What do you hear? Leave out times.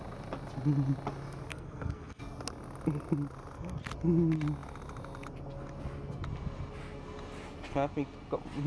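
Single-deck bus engine running as the bus pulls slowly round a tight turn: a steady low rumble with a faint whine. Short hummed 'mm' sounds from a person come and go over it.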